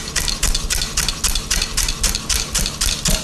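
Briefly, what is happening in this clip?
Chef's knife chopping celery on a wooden board.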